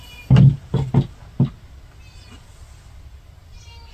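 A domestic cat meowing faintly a few times in the background, thin and high-pitched, with a few dull knocks in the first second and a half that are louder than the meows.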